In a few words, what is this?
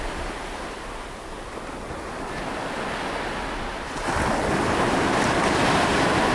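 ocean waves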